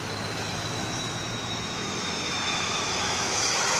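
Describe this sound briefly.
Road traffic passing on a busy road: cars and trucks going by.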